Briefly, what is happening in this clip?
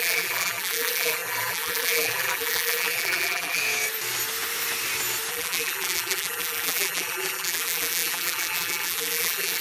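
Electric angle grinder running with an abrasive disc against a wooden machete handle, shaping the wood.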